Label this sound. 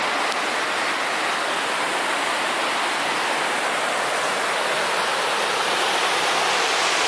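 waterfall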